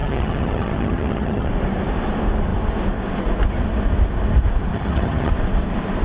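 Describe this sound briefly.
Diesel engine of a Shantui ME315 crawler excavator running steadily under load as it digs and loads dirt.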